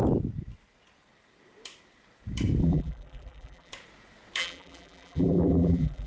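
Small sharp clicks and ticks of a slim lock pick working the pin tumblers inside a Yale rim cylinder during single-pin picking, a handful of them spaced out. Between them come three louder low rumbles, each about a second long.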